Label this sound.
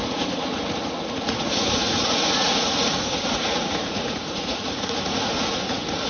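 fountain firework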